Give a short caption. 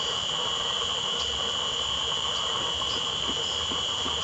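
Steady shrill drone of insects, one unbroken high tone, with faint short chirps above it now and then.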